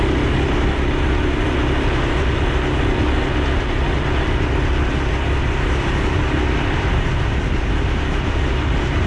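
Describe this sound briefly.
Honda Super Cub C125's single-cylinder four-stroke engine running steadily while the motorcycle is ridden along the road, its exhaust note and road noise unbroken throughout.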